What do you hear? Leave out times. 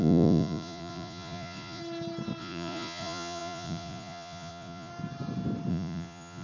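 Small electric RC flying wing's 2800KV brushless outrunner motor and pusher propeller whining steadily overhead.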